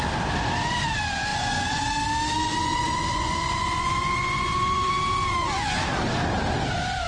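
FPV racing quadcopter's brushless motors and propellers whining, the pitch holding and slowly rising, then dropping and recovering twice near the end as the throttle is cut and punched through turns, over a rush of wind and prop wash.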